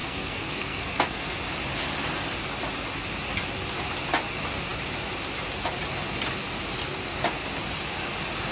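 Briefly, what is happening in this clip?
Automatic 18-head rotary bottle washing machine running.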